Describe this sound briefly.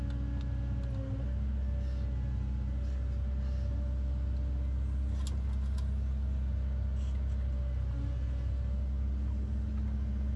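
Cat 309 excavator's diesel engine running steadily under working load, heard from inside the cab, with a whine that wavers slightly in pitch as the machine digs and swings.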